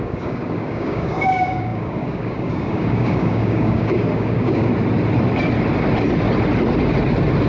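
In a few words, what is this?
diesel locomotive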